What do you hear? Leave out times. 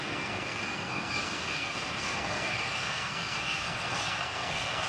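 Jet cargo aircraft engines: an Antonov An-124's four turbofans whining steadily on final approach.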